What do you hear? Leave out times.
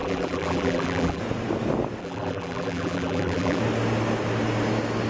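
R160 subway train running on the track: a steady rumble of wheels on rail and traction motors.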